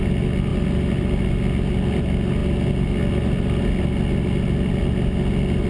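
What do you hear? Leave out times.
Small Sevtec light hovercraft underway on open water, its engine and ducted thrust fan running at a steady cruising pitch: a loud, even drone with a strong low hum that does not change.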